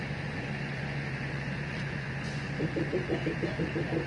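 Diesel engine of a DEMU train running with a steady low hum. About three seconds in, a rapid rhythmic pulsing of about six beats a second joins it.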